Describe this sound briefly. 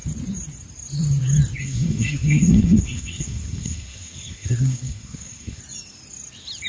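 Scattered short bird chirps over a steady high insect buzz, broken by several irregular low rumbles.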